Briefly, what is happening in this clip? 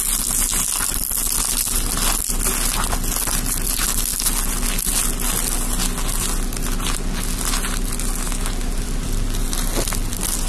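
Marshmallows on a skewer crackling as they burn.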